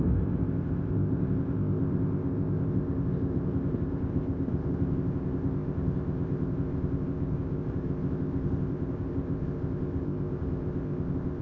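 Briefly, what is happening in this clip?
Steady cabin noise inside a Boeing 737-900ER in flight: the drone of its CFM56-7B turbofan engines and rushing airflow, with a strong, even low hum and no changes.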